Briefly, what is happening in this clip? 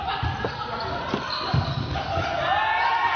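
Futsal players shouting and calling to each other in bursts, with sharp thuds of the ball being kicked and bouncing on the hard court, in a large covered hall.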